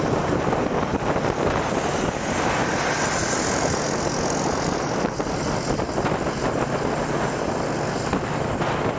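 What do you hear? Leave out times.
Steady engine drone with wind and road noise from a vehicle driving along a paved road.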